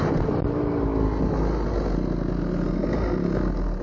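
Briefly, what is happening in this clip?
Dirt bike engine heard close up from a helmet-mounted camera as it is ridden on a trail, its revs rising and falling again and again.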